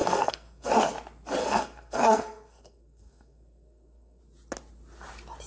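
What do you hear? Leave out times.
A person's voice speaking in short phrases, the last four brief and separate.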